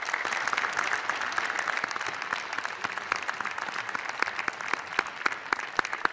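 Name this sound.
audience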